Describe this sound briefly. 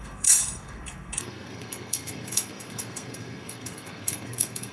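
Light clicks and taps from the plastic connector pieces and metal rails of an IKEA MULIG drying rack being handled and fitted together.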